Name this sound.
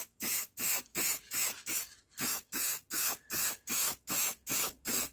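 spray paint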